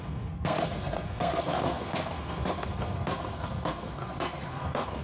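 A string of gunshots in an ongoing exchange of fire: about nine sharp cracks at uneven intervals of roughly half a second, each with a short echo. A low rumble runs beneath, and the audio drops out briefly near the end.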